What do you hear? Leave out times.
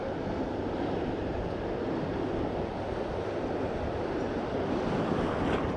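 Ocean surf breaking and rushing, with wind buffeting the microphone.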